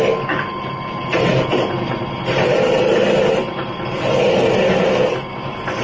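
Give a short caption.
Drill press spinning a wire cup brush as a painted steel fastener is held against it and scrubbed clean: a steady scratchy whirr that swells while the part is pressed to the brush and drops back in short dips as it is eased off, several times over.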